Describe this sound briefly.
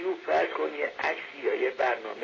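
Speech in stretches with short pauses, sounding thin and radio-like as over a telephone line, with a faint steady tone audible in the pauses.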